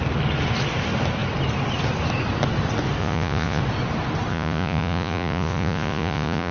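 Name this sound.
outdoor ambience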